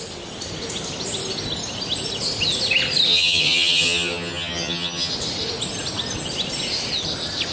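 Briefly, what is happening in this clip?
Birds chirping and singing over a steady high hiss.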